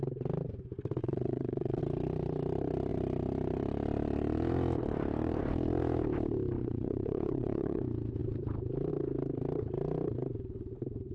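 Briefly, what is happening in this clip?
Dirt bike engine heard from an onboard camera while riding, its revs rising and falling as the throttle is worked, with a few brief drops in revs through the corners.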